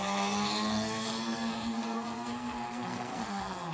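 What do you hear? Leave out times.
Drag-racing car's engine revving hard, its pitch climbing steadily.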